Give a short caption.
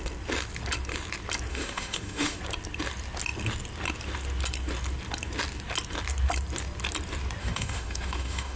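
A person chewing a crusty, meat-filled baked pastry with the mouth close to the microphone.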